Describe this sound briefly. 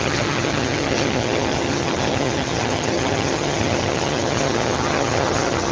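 Rain pouring down steadily: an even, unbroken hiss.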